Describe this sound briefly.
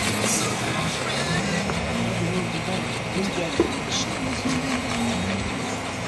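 Whine of the RC ornithopter's small electric motor and wing-flapping gear drive as it flies. The pitch shifts up and down in steps.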